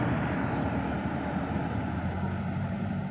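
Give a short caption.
Engines and tyres of a loaded pickup truck and a motorcycle driving away around a bend, a low rumble that slowly fades.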